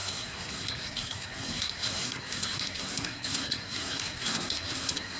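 Model railway wagon's metal wheels rolled back and forth by hand over a spirit-soaked paper towel on the track: a faint rubbing with light clicks about once a second, as the wheels are scrubbed clean.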